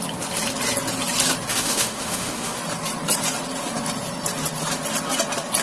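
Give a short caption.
Steel bowl clinking and scraping against a cooking pot as rice is tipped into boiling water, over a steady low hum.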